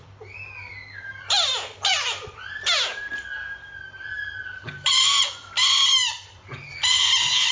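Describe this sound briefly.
A series of about eight loud, short animal squeals, each falling in pitch.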